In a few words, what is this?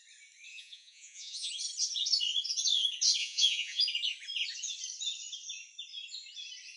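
bird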